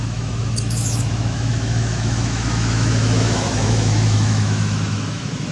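A motor vehicle engine running with a steady low hum, growing louder toward the middle and easing off near the end. A brief high squeak about a second in.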